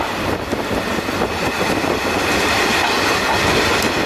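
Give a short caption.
Sleeper train carriage rolling slowly out of a station, heard from inside: a steady rumble of wheels on the rails, with a few faint clicks.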